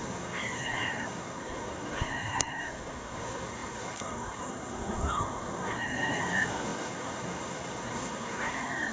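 Herring gulls calling: about six short, thin, pitched calls, each rising quickly and then holding or falling slightly, spaced irregularly a second or more apart. A single sharp click about two and a half seconds in.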